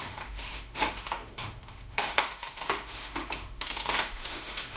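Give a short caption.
Thin PET soda-bottle plastic being cut around its base with scissors and handled, giving irregular crinkling crackles and clicks.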